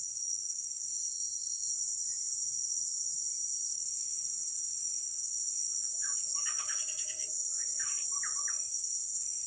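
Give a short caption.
Forest insects keeping up a steady high-pitched drone.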